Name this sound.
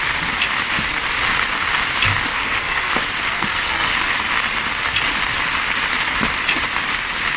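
animal call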